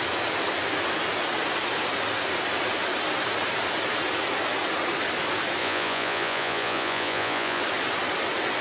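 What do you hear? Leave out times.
Forest waterfall, several cascades falling over rock ledges into a pool, rushing steadily.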